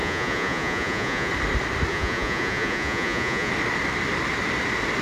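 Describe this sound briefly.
Steady hiss of rain and running floodwater, an even wash of noise with no distinct events. A thin, steady high tone runs underneath.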